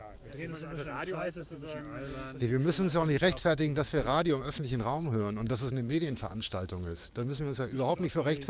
Sendung Radio FSK/Aporee in der Großen Bergstraße wird von der Polizei verboten. Teil 6 - 1.11.2009
Hamburg, Germany, November 2009